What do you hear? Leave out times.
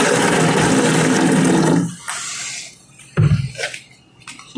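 Vinegar poured from a jug into a plastic 1-gallon water bottle.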